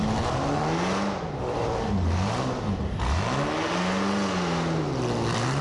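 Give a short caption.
Off-road competition truck's engine revving hard and dropping back again and again.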